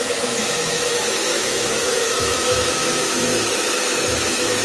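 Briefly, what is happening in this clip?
Handheld electric hair dryer running steadily, blowing a dog's coat dry.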